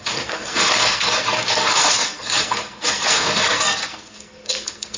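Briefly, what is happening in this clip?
Green-cheeked conure bathing in a shallow plastic tub of water in a stainless steel sink: irregular splashing and wing flutters, with a few sharp knocks against the tub and sink.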